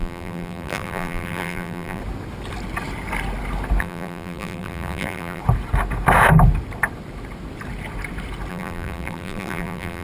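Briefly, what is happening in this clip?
Water splashing and lapping against the hull of a Current Designs sea kayak under way.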